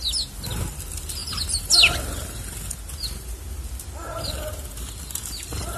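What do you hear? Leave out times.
Small garden birds, tits and sparrows, calling.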